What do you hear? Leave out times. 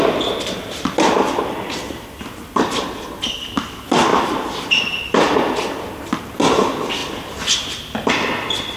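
Tennis rally on an indoor hard court.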